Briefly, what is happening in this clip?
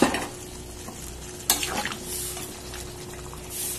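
A metal spatula stirring and scraping around a metal kadai of mutton curry.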